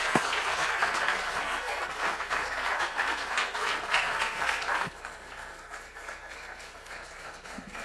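Audience applauding, which falls off sharply about four and a half seconds in to a few faint scattered claps.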